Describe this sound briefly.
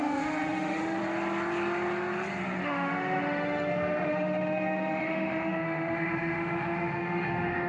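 A train horn gives three short blasts to start a street race. A nitrous 2008 Corvette Z06 and a supercharged 2014 Corvette Stingray launch with a burst of noise and run hard, their engine notes climbing.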